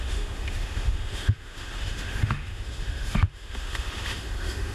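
Wind and water noise on an open boat at sea, a steady low rumble, broken by two sharp knocks, one about one and a half seconds in and one about three and a half seconds in.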